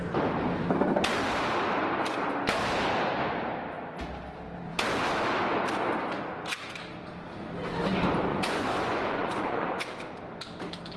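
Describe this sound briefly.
UTS-15 12-gauge pump-action shotgun firing slugs.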